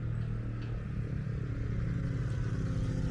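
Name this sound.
motorcycle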